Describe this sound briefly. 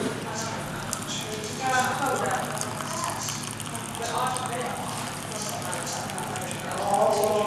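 Hot water running from an electric tea urn's tap into a china teacup, under the chatter of voices in the room.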